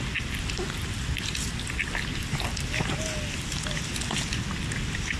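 Cat eating raw meat from a steel bowl: faint, scattered clicks of chewing, with one sharper click a little after three and a half seconds in.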